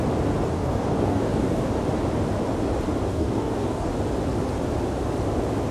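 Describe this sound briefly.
Steady blizzard wind: a deep, even rush of noise with no distinct gusts or breaks.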